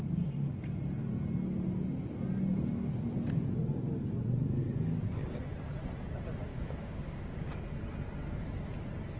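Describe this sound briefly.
Outdoor street ambience: a steady low rumble of traffic with indistinct voices and a few faint clicks.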